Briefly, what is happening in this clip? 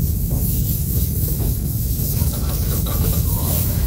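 Dry-erase marker writing on a whiteboard.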